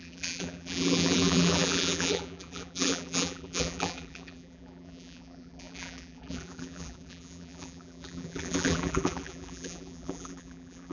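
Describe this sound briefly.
Hands working on a bike: rubbing, scraping and handling noises.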